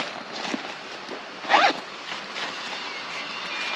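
A zipper being pulled twice: a short zip right at the start, then a longer, louder one just under two seconds in.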